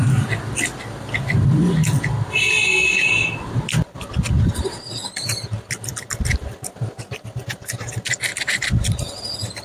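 Close-miked eating sounds: fingers scraping and picking rice off a plastic plate, then chewing and lip smacks as many short wet clicks. A brief high whistle-like tone sounds about two and a half seconds in.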